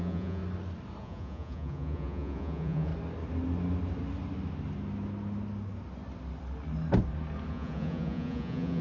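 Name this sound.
car engine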